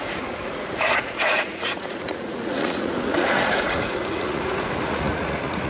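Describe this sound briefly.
Steady rush of wind and road noise on the microphone of a rider on a Nami Klima electric scooter.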